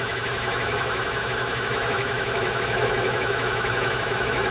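Metal lathe running at about 450 RPM while a right-hand facing tool takes a roughing cut across the end of 1¼-inch steel bar, feeding in from the outside toward the center: a steady machine hum with the noise of the cut.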